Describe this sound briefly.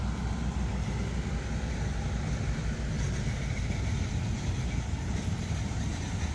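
Diesel train engine noise.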